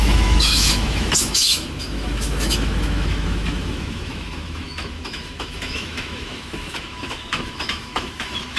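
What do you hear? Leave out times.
Diesel-hauled passenger train passing.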